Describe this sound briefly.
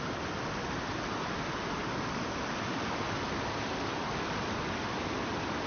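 River rapids: a steady, unbroken rush of whitewater.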